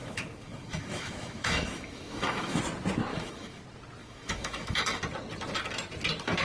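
Plastic and metal clicks and knocks as a desktop PC's CPU heatsink and fan are unclipped and worked loose from the motherboard, with one sharp click about one and a half seconds in and a run of smaller clicks near the end.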